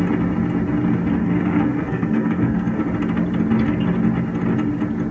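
Fireworks bursting overhead in a continuous rolling rumble, with fine crackling throughout, easing off slightly near the end.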